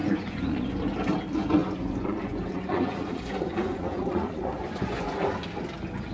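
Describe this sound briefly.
Linssen 320 AC motor cruiser's inboard engine running at low speed, with water from its wet exhaust splashing at the stern and the propeller churning the water as it manoeuvres slowly.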